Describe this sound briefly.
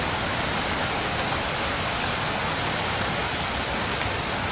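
Floodwater of a swollen creek rushing past in a steady, even noise that does not change; a normally tiny creek running in flood.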